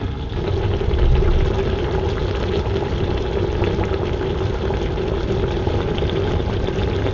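Curry lamb simmering in a stainless steel pot on an induction hob at high heat: a steady bubbling and sizzling hiss with a low hum, which grows louder about half a second in.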